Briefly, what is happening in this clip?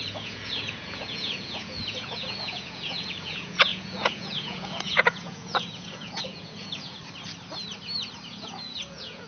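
A flock of chickens clucking.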